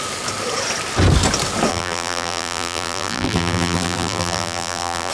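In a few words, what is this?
frying pan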